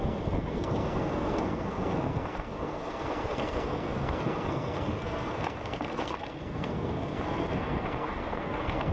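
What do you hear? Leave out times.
Wind buffeting an action camera's microphone, with mountain bike tyres rumbling over a dirt and gravel track on a descent.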